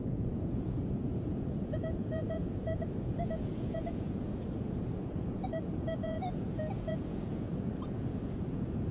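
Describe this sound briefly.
Surf and wind roar steadily.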